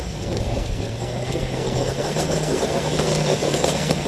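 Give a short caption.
Mercedes-Benz G-Class twin-turbo V8 crawling over loose rock at low revs, its pitch rising and falling several times as the throttle is worked, with a rough noise of tyres on stones.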